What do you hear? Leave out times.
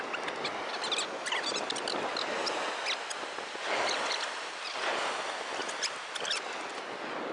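Steady hiss of sea surf and wind, with many small scattered clicks and crackles over it.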